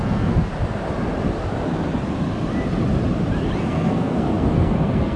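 Ocean surf washing onto the beach, mixed with wind buffeting the microphone: a steady rush without let-up.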